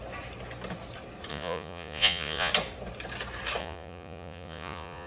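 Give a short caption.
Scattered light clicks, taps and rustles of bok choy being handled at the kitchen counter and dropped into a soup pot, over a steady low hum.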